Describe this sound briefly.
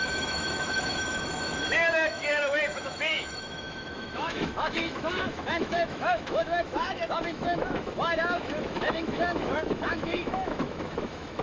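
A ship's alarm sounding a steady shrill tone in two long spells.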